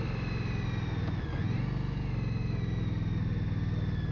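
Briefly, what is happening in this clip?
2017 Indian Scout 60's liquid-cooled V-twin engine running under way, over a steady rush of wind and road noise.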